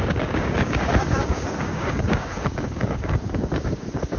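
Wind buffeting the microphone on a motorboat running fast across open sea, with water rushing past the hull. The sound is a loud, steady rush with constant irregular gusty thumps.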